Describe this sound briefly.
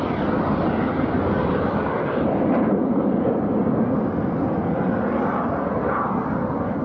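S-125 Neva surface-to-air missile launching.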